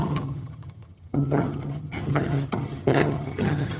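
Lower wooden front panel of an upright piano being unfastened and taken off: a series of about five wooden knocks and rubs, each with a short ringing tail.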